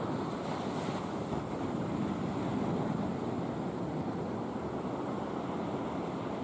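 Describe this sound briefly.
Ocean surf breaking and washing up a sandy beach, a continuous rushing wash that swells and eases as the waves come in.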